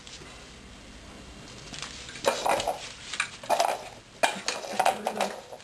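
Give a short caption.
Schnauzer puppy pushing a hard bowl around on a wooden floor.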